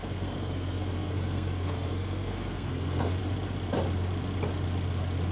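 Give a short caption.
Yanmar mini excavator's diesel engine running steadily.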